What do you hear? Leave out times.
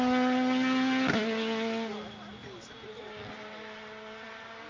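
Rally cars at full speed on a tarmac special stage, engines revving high and dropping in steps at each gear change.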